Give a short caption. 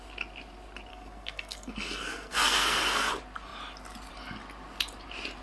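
A person chewing a piece of grilled smoked pork loin (kassler) that is a touch tough, with soft, irregular chewing sounds and small mouth clicks.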